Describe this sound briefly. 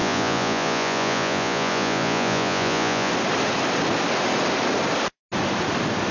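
Floodwater of a creek in flash flood rushing and churning through rapids and standing waves: a loud, steady roar of water.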